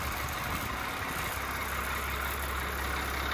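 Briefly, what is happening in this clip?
DAF CF75.310's 310 bhp turbo-diesel six-cylinder engine idling steadily with a low hum.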